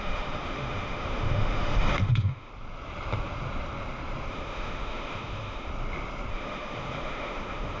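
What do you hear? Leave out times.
Whitewater rapids rushing around a kayak, heard up close from the boat. Several sudden splashing thumps of waves and paddle strokes hitting the boat and the wet camera stand out.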